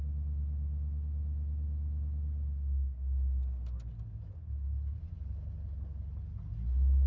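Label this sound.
car engine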